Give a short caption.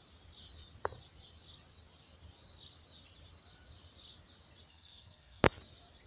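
Small birds twittering and chirping continuously in a dense chorus.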